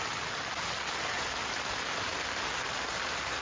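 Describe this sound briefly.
Steady rain falling.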